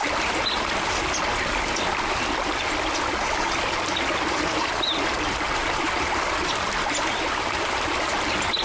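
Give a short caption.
A stream running steadily as a continuous, even rush of water. Brief high ticks are scattered through it.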